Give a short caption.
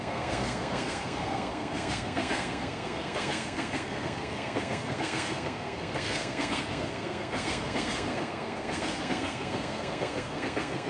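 Long container freight train passing close by, its flatcar wheels clattering over the rail joints in repeated clicks over a continuous rolling rumble.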